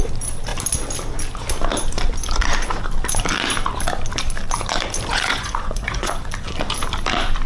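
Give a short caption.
Siberian husky chewing something close to the microphone: a run of irregular crunches and mouth clicks.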